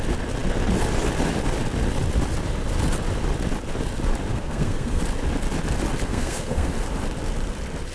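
Steady wind rush and rumble on the microphone of a Honda PCX scooter travelling at road speed on a wet road.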